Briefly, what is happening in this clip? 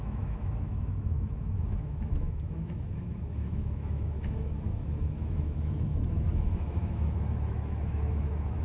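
Car road and engine noise heard from inside the cabin while driving.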